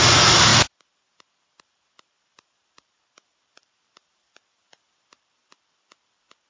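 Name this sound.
factory machinery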